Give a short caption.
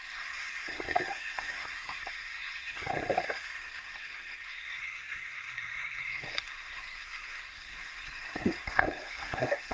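Swimming pool heard through an underwater camera: a steady muffled whine and hiss with bursts of splashing and bubbling as a dog dives and paddles nearby.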